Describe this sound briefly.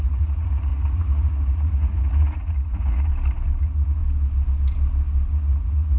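Mazda MX-5 heard onboard while driving: a steady low rumble of engine, tyres and wind, with no sharp revving.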